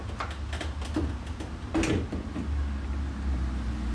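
Plastic rear bumper cover of a 2021 Honda Accord Sport being pulled outward at the corner by hand to unclip it: a few light clicks and one sharper crack about two seconds in as the retaining clips are worked loose.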